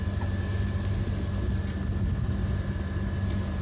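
Steady low hum of background room noise, with a faint thin high tone over it and no distinct event.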